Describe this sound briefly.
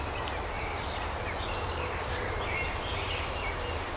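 Birds chirping now and then over a steady low background rumble, with a few faint clicks.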